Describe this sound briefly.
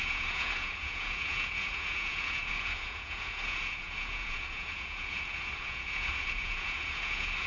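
A car driving, heard from a camera mounted on its outside: steady wind rushing over the microphone over a low road and engine rumble.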